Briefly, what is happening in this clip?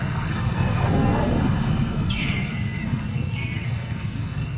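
A steady low rumble like a motor vehicle's engine idling.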